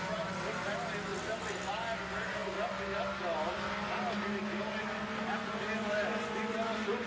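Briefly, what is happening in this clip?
A pack of four-cylinder Hornet-class stock cars racing on a dirt oval, many engines running at high revs together.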